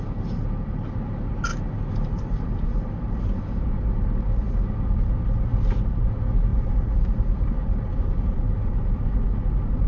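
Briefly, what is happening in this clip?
Steady low rumble of a car's engine and road noise inside the cabin of a car waiting in a slow queue, with a few faint clicks.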